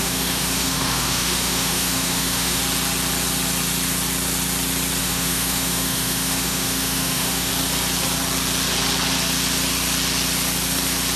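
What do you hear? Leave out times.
Pressure washer spraying a dirty brick wall through a turbo nozzle: a steady hiss of water striking the brick over the continuous hum of the machine's motor and pump.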